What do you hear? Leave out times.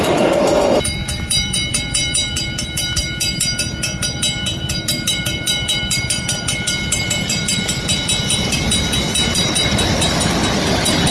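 Large-scale model train running on its track with a fast, even clicking rhythm.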